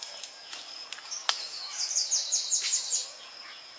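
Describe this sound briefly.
Outdoor ambience.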